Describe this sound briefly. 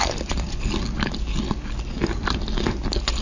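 Chewing a bite of crispy fried chicken drumstick, with many sharp crackling crunches from the fried coating.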